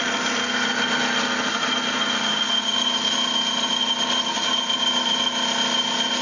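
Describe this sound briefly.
JMT HBA330 automatic horizontal band saw running, its blade cutting through square metal tubing on a programmed cut.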